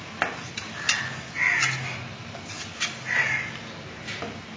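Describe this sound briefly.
Crows cawing repeatedly in the background, about five or six short harsh calls, with a few sharp clicks in between.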